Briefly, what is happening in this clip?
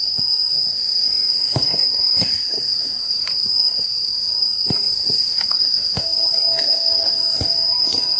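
Insects trilling in one steady high note. Several sharp knocks come through it, from the ball being kicked on the futsal pitch.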